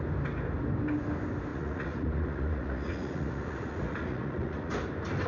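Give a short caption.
Interior ride noise of an R62A New York City subway car running slowly.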